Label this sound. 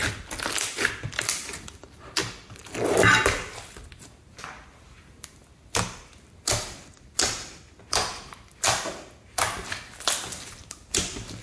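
slime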